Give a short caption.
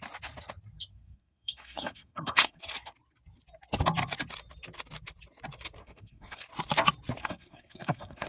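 Metal clicking, rattling and scraping as hand tools, a tensioned ratchet strap and a pry bar work on a CV axle joint seized by rust in the transmission. The clicks are irregular.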